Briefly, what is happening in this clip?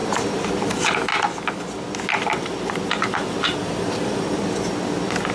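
Hard plastic toy train handled in the hand: scattered sharp clicks and taps of plastic, some in quick pairs, over a faint steady hum.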